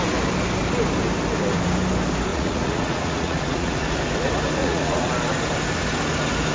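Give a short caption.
Car engine idling with a steady low hum under a constant background noise, with faint voices.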